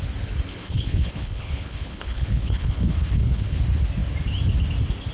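Outdoor natural ambience: an irregular, gusty low rumble, like wind buffeting the microphone, over a steady high insect drone, with a few faint short bird chirps.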